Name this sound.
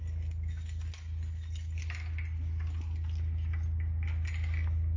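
keys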